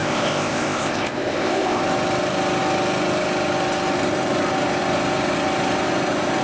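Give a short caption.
An engine-driven high-pressure washer runs steadily, its motor drone mixed with the hiss of the water spray.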